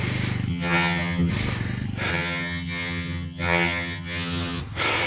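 Heavy breathing close to the microphone, in-and-out puffs about every second and a half, over the low drone of a Bajaj Pulsar 150's single-cylinder engine that fades as the motorcycle rides away.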